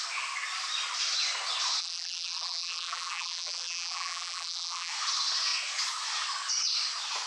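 Several birds chirping and calling at once, a busy run of short high chirps overlapping one another, with one louder sharp call about six and a half seconds in.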